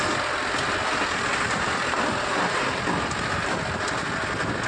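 Mahindra Bolero pickup, loaded with about two tons, moving slowly along a dirt track: its engine running under load together with the tyres on loose dirt, heard as a steady, dense rushing noise.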